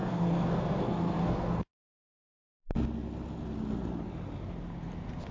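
Indoor store ambience with a steady low hum, then a second of dead silence at an edit. After a sharp pop, outdoor noise of wind on the microphone and car traffic follows.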